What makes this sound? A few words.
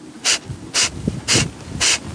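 breathing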